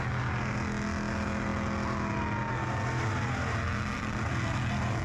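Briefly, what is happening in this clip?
Loud car engine running at one steady speed, its pitch unchanging, with a constant rush of noise over it.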